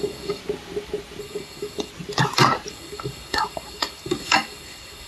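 Soft handling noise and a few sharp clicks, the loudest about two and a half seconds in, from a lamp being adjusted to brighten the light on the face.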